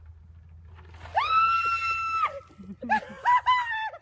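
A woman screaming as a bucket of ice water is dumped over her head: one long high-pitched scream starting about a second in, then a few short shrieks near the end.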